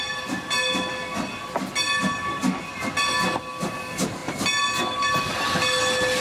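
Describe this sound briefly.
Strasburg Rail Road No. 90, a 2-10-0 steam locomotive, moving slowly past with its bell ringing over and over.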